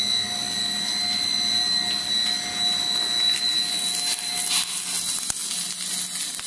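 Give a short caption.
Twin-screw corn puff snack extruder running in production: a steady machine drone with a high, constant whine over a low hum, and a few light knocks.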